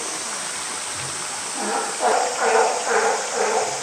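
Indistinct chatter of onlookers, a run of short syllables in the second half, over a steady rushing hiss like running water.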